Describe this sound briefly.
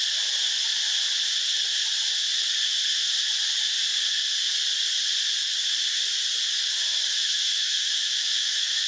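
Insect chorus outdoors in vegetation: a steady, unbroken high-pitched drone that does not change.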